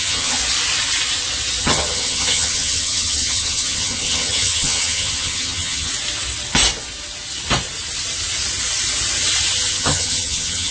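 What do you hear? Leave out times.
New York strip steaks searing in olive oil in a hot carbon steel pan.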